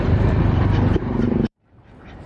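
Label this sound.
motor hum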